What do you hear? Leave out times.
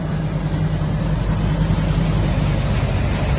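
Vehicles driving slowly through floodwater on a road: engine hum with the wash of tyres through water over a steady rushing noise.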